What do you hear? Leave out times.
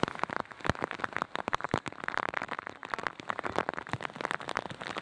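Rain falling and hitting close to the microphone: a dense, irregular run of sharp taps.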